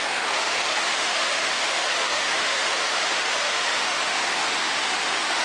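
Clear forest river babbling and splashing over fallen logs and stones in small cascades, a steady, even rush of water.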